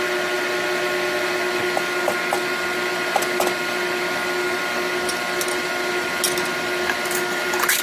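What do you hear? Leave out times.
A steady mechanical hum with several held tones.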